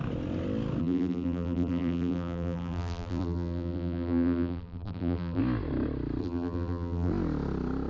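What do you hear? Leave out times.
Dirt bike engine close by, revving up and down as it is ridden over rough woods trail, its pitch rising and falling again and again. The sound changes abruptly several times.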